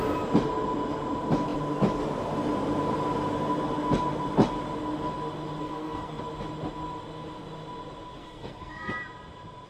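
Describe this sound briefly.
Island Line Class 484 electric train running.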